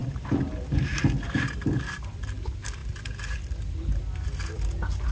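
Band-type piston ring compressor being tightened with its key: faint, irregular metal clicks and scrapes. A steady low rumble comes in about halfway through.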